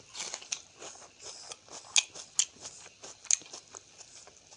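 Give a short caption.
Close-up sounds of a person eating rice and chicken curry by hand: wet chewing and sharp lip smacks and clicks at irregular moments, with fingers squishing and mixing rice on the plate.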